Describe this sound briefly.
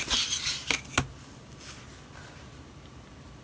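Snap-off utility knife slicing through heavy printer paper along a ruler.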